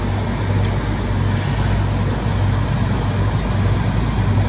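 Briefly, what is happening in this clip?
A steady low mechanical hum over a background hiss, with a few faint clicks.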